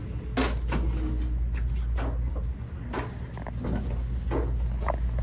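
Hand-pump water spray bottle spritzing a mannequin's hair, one sharp squirt about half a second in, followed by a few fainter ticks and rustles as the wet hair is handled. A steady low hum runs underneath.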